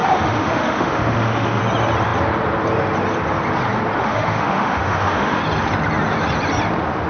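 Traxxas Stampede radio-controlled monster truck running steadily as it drives across a dirt yard.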